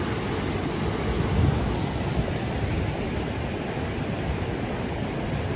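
Fast-moving floodwater in a swollen river, rushing steadily, with wind gusting on the microphone, loudest about one and a half seconds in.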